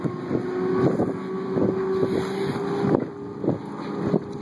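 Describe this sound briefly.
A steady engine hum.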